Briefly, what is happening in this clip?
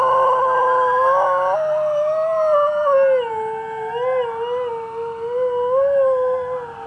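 An Alaskan Malamute howls in two long howls.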